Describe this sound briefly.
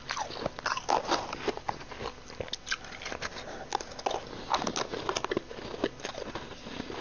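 Close-up crunching and chewing of powdery chunk ice in the mouth.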